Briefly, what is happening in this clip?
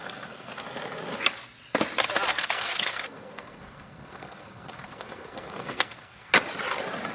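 Skateboard wheels rolling over rough asphalt in long runs, broken by a handful of sharp wooden clacks as the board's tail pops and the board slaps down on the pavement.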